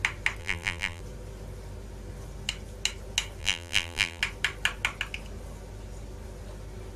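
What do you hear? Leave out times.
Metal knife cutting through a tray of halawet el jibn, its blade clicking against the bottom of the glass baking dish.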